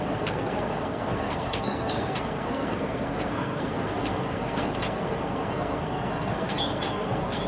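Steady drone of a fishing launch's inboard diesel engine heard from on deck, with a scattering of short sharp clicks and rattles.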